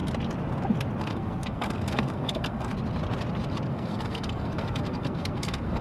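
Scattered light clicks and taps over a steady low background hiss, from handling a metal suspended-ceiling grid.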